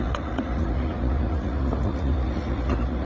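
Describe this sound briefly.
A phone being handled and set in place.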